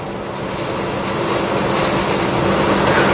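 Steady background noise with a faint hum, growing slowly louder over the few seconds.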